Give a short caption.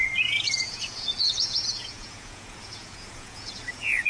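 Wild songbirds singing and calling.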